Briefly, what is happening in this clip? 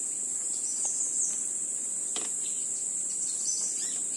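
Insects buzzing in a steady, high-pitched drone.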